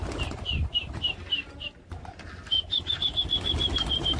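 A flock of domestic pigeons taking off and flapping their wings. Over the wing noise comes a run of short, high, falling chirps, and about halfway through a faster, steady run of chirps that slowly sinks in pitch.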